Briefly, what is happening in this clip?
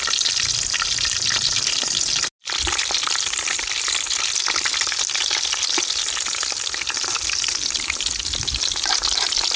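Battered shrimp deep-frying in hot oil in a metal wok.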